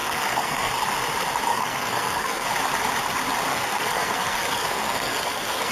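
A small creek running, a steady even rush of water.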